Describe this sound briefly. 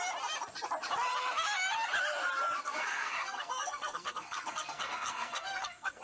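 A flock of hens and roosters calling together: many overlapping clucks and cackles, with roosters crowing among them.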